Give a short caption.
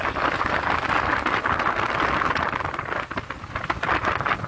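Wind and road noise from a moving vehicle, the wind buffeting the microphone in uneven gusts.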